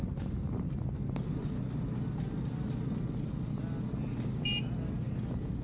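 Bajaj Dominar 400's single-cylinder engine running steadily at cruising speed, with a brief high-pitched chirp about four and a half seconds in.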